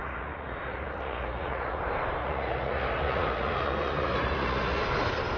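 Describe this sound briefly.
Boeing 767-300 airliner's jet engines on landing approach.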